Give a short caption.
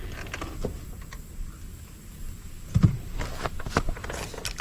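Quick clicks and light knocks of a spinning reel and rod being worked through a cast and retrieve.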